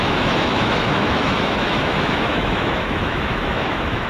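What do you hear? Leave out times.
Steady wind noise buffeting the microphone of a camera riding along on a moving bicycle, with road rumble underneath.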